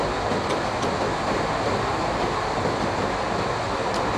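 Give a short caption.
Heavy rain falling, a steady, rather loud hiss of rain, with a few faint clicks over it.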